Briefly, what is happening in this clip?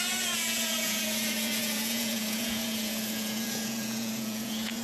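Small toy quadcopter drone buzzing in flight.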